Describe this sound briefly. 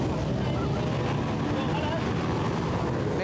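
Steady engine drone with voices talking.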